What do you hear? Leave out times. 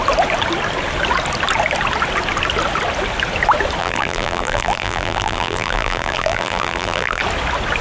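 Small rocky stream flowing, a steady rush of water dotted with many quick little splashes and plinks as it runs over stones.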